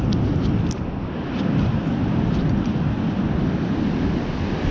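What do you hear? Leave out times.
Surf breaking and washing up a sandy beach.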